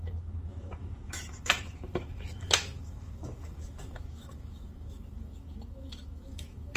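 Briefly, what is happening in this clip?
Scattered small clicks and taps from handling a Samsung Galaxy Tab A 10.1's back cover and frame.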